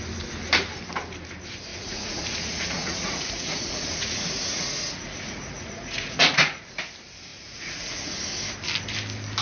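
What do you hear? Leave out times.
A snake hissing.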